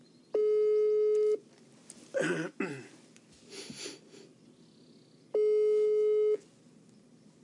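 Telephone ringback tone of an outgoing call that has not yet been answered: a steady mid-pitched tone about a second long, heard twice about five seconds apart. A brief louder noise comes between the two rings.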